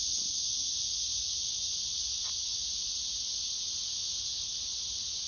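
Steady, high-pitched chorus of insects shrilling without a break.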